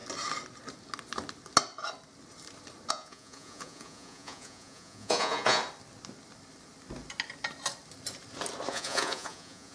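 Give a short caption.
Metal spatula scraping and clinking against a stainless steel frying pan in several short bursts as slices of French toast are turned, over a faint steady sizzle.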